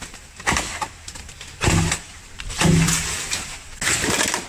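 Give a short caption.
A machete chopping green bamboo culms.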